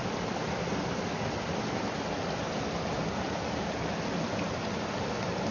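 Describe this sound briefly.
River rapids rushing over and around rocks: a steady, loud roar of churning white water.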